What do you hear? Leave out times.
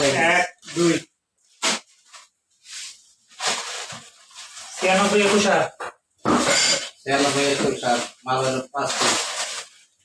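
People talking in short phrases, with a few sharp clinks of small items being handled and set down on a table.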